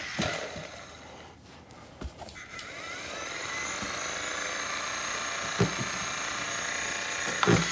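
Small electric motor of a Sawfish basswood bar-spinner robot kit spinning its wooden weapon bar up through a rubber-band drive: a rising whine about three seconds in that settles into a steady high whine. A few knocks come before and during it.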